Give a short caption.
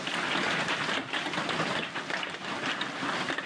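Golf-ball-sized hail falling in a heavy storm: a dense, continuous clatter of countless hailstone impacts mixed with heavy rain.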